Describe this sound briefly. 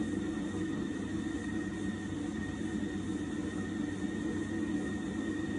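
Large food mixer running steadily: a low drone with a faint constant whine as it beats a big batch of shortbread dough until it comes together.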